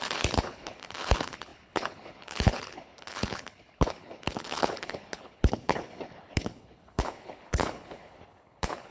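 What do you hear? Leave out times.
Kajagu Horus 25-shot, 20 mm firework battery (cake).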